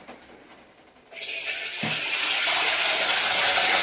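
Water pouring steadily into a cooking pot, starting about a second in, with a light knock about two seconds in.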